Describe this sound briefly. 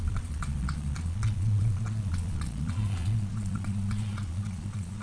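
Cat chewing wet food from a stainless steel bowl: a quick, steady run of small wet clicks and smacks, over a low background hum.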